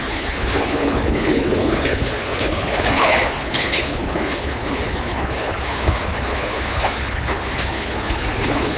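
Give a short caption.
A Carrera McLaren M20 slot car lapping a plastic slot-car track: its small electric motor whines and its tyres and guide rumble in the slot.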